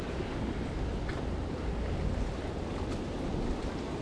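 Steady wind rumble on the microphone, with the sea washing in the background.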